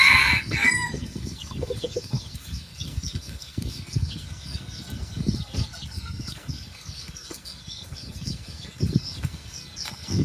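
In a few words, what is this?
rooster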